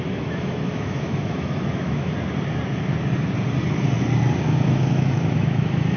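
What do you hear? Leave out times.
Street traffic, mostly small motorbike engines running and passing, a steady engine hum that swells and fades.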